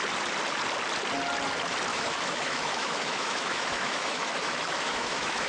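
Creek water rushing over rocks, a steady even hiss.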